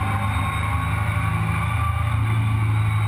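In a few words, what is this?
sandrail engine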